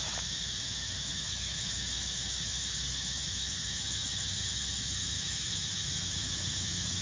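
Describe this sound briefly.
Steady chorus of insects droning without a break.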